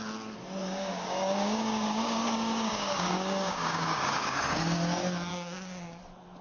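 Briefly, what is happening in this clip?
Rally cars on a snowy special stage, engines revving hard, the pitch climbing and dropping with each gear change and lift. The sound swells loud in several surges as cars approach and go by, with quieter gaps between.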